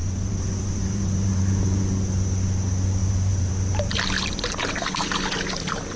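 Steady high chirring of crickets, then about three and a half seconds in, a hand splashing in river water as a small pike is released, with dripping and irregular knocks of handling for about two seconds.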